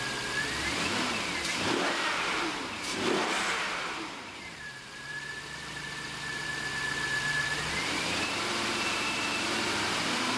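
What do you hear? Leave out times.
A 2003 Jaguar XJ8's 4.0-litre V8 idling and revved several times, the pitch sweeping up and falling back to idle, with a thin high whine over the idle. It runs smoothly and healthily.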